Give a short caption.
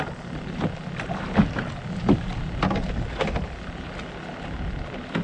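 Scattered short clicks and knocks of handling, hands and a tool working a caught fish on a plastic kayak, over a steady low wind rumble.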